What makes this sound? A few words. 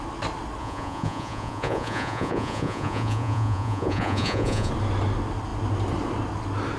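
clicks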